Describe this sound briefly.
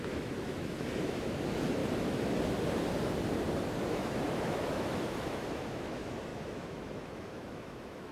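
Ocean surf.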